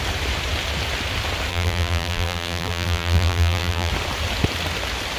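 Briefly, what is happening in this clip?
Steady rain falling, a constant even hiss.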